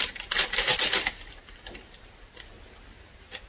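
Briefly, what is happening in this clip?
Bundles of patchouli incense sticks being handled and counted: bursts of dry clicking and rattling as the thin sticks are tapped and slid against each other, with crinkling of a plastic bag, separated by short quiet gaps.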